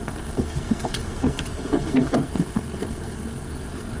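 Light handling noises on a plastic cutting board: a few soft taps and clicks, bunched around the middle, as sliced ham is picked up and laid out by hand.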